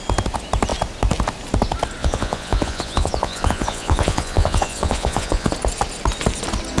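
Horses' hooves clip-clopping at a walk, several horses with their footfalls overlapping in an uneven patter of knocks.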